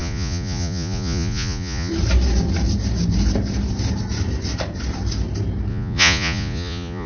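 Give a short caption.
Hand work on chrome and brass plumbing fittings: a steady fine rubbing and scratching.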